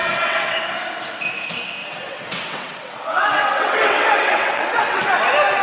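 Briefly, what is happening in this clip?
A futsal ball being struck and bouncing on a wooden hall floor, echoing in a large sports hall, with voices talking and calling out over it.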